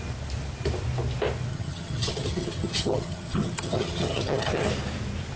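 Cats scuffling on a wooden floor: irregular soft taps and scrapes of paws, thickest in the second half.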